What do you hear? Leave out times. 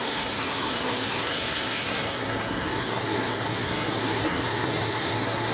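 Sawmill head saw running with a steady hum.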